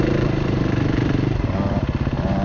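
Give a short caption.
Dirt bike engine heard from on board the bike, running steadily under way.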